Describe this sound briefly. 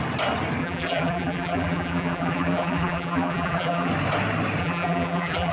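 Hyundai 215L crawler excavator's diesel engine running steadily under working load while it digs and swings mud.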